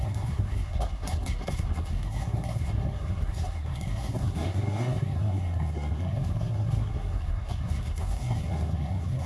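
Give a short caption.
Chevy 389 cubic-inch small-block stroker V8 running steadily at a raised idle just after a cold start, with no choke and a big cam. It fires and keeps running now that the Davis Unified Ignition distributor's internal ground fault is fixed.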